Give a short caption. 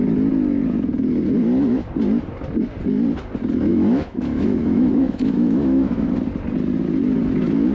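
Off-road dirt bike engine running under load at low speed over rocky singletrack, the revs rising and falling with frequent short throttle cuts.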